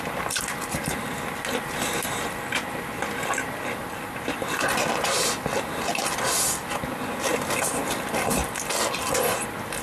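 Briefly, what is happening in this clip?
A person biting and chewing fried chicken (karaage) and rice, with irregular crunches and light clicks of chopsticks.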